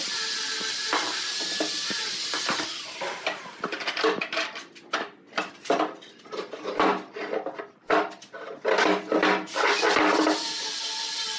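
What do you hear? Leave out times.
Steel pipe clamps clanking and knocking as they are loosened and pulled off a glued-up block of pine beams.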